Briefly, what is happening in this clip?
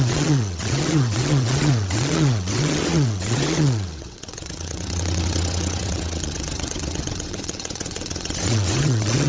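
Saito FG-60R3 three-cylinder four-stroke petrol radial model aircraft engine, freshly repaired and serviced, driving a two-blade carbon propeller on a test stand.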